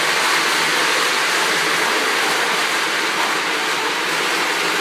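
Lionel O-scale model train running on the layout track: a steady whirring rush of motor and wheels.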